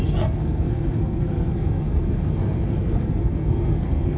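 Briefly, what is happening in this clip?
Steady road and engine noise heard from inside a moving car, with a constant low hum.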